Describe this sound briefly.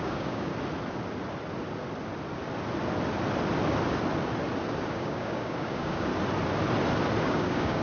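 Surf washing on the shore and wind on the microphone.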